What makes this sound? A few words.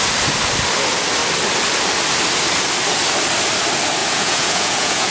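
waterfall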